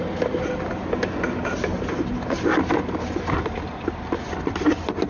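Light, irregular plastic clicks and taps as a hand handles and fits a plastic cover over a wire inside a Toyota RAV4's plastic centre console bin. A cluster comes about two and a half seconds in, and a few sharper clicks come near the end.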